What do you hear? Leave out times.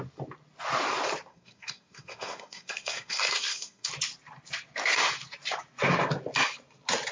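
A Panini Prime hockey card box and its pack being unwrapped by hand: irregular tearing and crinkling of wrapping, with many short clicks and taps of packaging and card stock.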